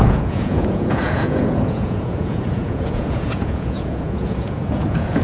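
A car door is shut once with a single sharp thud. Then quiet outdoor background with a few faint bird chirps.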